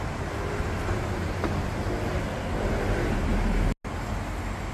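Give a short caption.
City road traffic noise: vehicles passing on a street.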